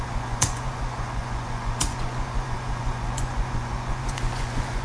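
A few sharp, isolated computer mouse clicks, one or so every second or two, over a faint steady low hum.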